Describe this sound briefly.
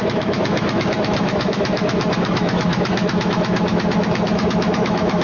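Landini L55 hot-bulb tractor's single-cylinder two-stroke engine working under load as it pulls a plough, its exhaust beating in a rapid, even stream. It is loud and steady throughout.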